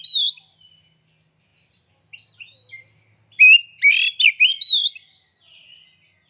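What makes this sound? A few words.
magpie-robin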